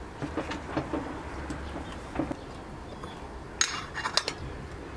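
Metal lid of a stainless steel teapot clinking as it is set on the pot, a quick cluster of sharp clinks about four seconds in, after lighter taps and handling sounds as leaves go into the pot.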